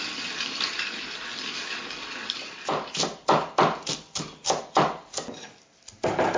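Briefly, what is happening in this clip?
Hand-cranked meat grinder turning as it minces meat, with light clicks and knocks from the crank and housing.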